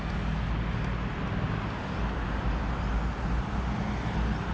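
Steady road traffic noise: a low rumble of passing vehicles with no single event standing out.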